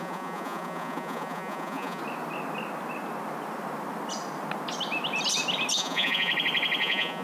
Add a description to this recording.
This is a field recording from the natural burial section of Fremantle Cemetary, next to where Dr. Anna Alderson was buried. She was a good friend, and a education mentor for several years and she has been missed since 5th June, 2016. The site now has 2 new native trees planted upon it, and is surrounded by beautiful native gardens. As Annas ex-gardener, I know she would loved this area for her burial site. I only wish my audio recording was as interesting as she was in life! Shot on a Zoom H2N with ATH-MX40 headphones. MS Mode +5